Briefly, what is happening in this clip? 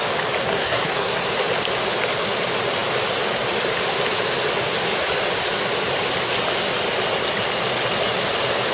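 A small mountain stream rushing steadily over a low cascade of logs and stones.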